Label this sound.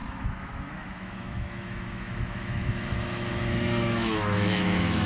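scooter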